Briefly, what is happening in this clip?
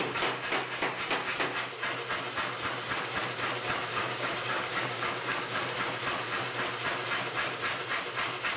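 Say-Mak pneumatic power hammer striking hot steel in a fast, steady run of blows, rounding up the edge of a punched steel disk.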